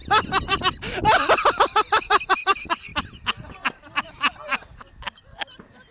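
Fireworks crackling and popping in a fast string of sharp cracks, several a second, which thin out and die away over the last few seconds.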